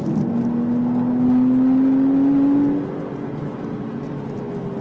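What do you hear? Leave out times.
Porsche Cayman S flat-six engine under hard throttle, heard from inside the cabin. The revs climb and fall several times with gear changes and braking, over steady tyre and road noise.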